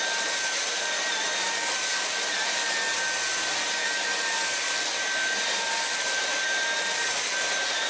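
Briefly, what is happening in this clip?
Dyson V8 Animal cordless vacuum running with its motorized pet brush head on carpet: a steady high whine over rushing airflow, starting instantly.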